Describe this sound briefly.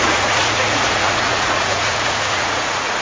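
Iveco delivery van driving through deep floodwater, its wheels throwing up a loud, continuous rushing splash over the low hum of its engine.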